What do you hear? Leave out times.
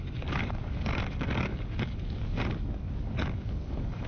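Gravel-bike tyres rolling and crunching over a loose gravel track, under a steady low rumble of wind buffeting the microphone.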